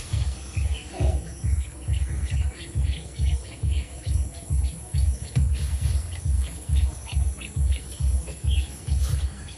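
A sheet of paper or card fanned quickly over charcoal that will not catch, each stroke pushing a soft whump of air, about two or three a second, stopping near the end. Birds chirp in the background.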